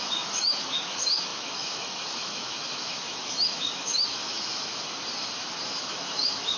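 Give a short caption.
Japanese tit singing.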